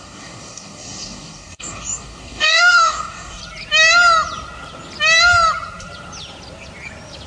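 Indian peafowl calling three times, loud calls about a second and a half apart, each rising then falling in pitch.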